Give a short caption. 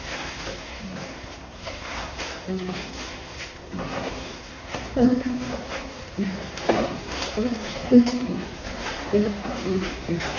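Indistinct voice fragments, fainter than close speech, with no clear words.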